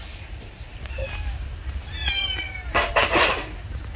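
Black kitten meowing several times: a faint call about a second in, a clearer meow just after two seconds, then a louder, rougher one around three seconds.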